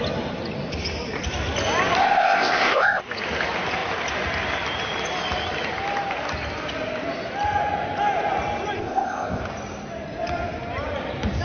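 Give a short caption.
Basketball game on a hardwood court: the ball bouncing as it is dribbled and many short sneaker squeaks, over a steady murmur of crowd voices.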